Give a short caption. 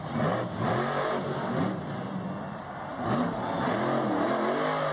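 Monster truck's supercharged V8 engine revving hard, its pitch rising and falling over and over as the driver works the throttle through wheelies and nose stands.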